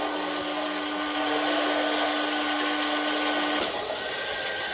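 Click of the push-button starter, then a steady electrical hum; about four seconds in, a three-phase slip ring induction motor starts with a sudden louder rushing noise and a whine that rises briefly and settles as it runs up to speed.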